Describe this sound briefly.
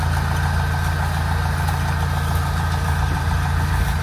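Kubota DC-70 combine harvester's diesel engine running steadily with a deep, even hum.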